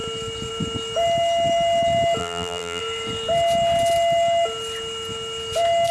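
Railway level-crossing warning alarm sounding its two-tone signal, a lower and a higher note alternating about once a second, warning that a train is approaching.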